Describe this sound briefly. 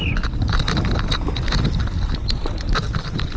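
Mountain bike clattering and rattling at speed over a rough, wet dirt trail, with constant sharp knocks from the wheels and frame over a heavy rumble of wind on the camera microphone.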